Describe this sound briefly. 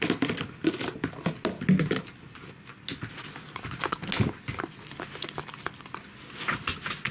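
Hard plastic boxes clattering, knocking and scraping on the floor in irregular bursts as dogs nose into them after treats and a hand moves them about.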